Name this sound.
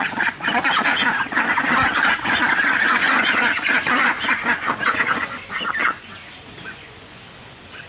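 duck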